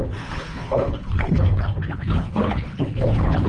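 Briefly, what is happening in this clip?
Water lapping and slapping against a small boat's hull in irregular splashes, over a steady low rumble.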